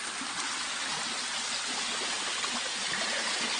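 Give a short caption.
Shallow creek water running over a smooth rock slab in small cascades: a steady rushing.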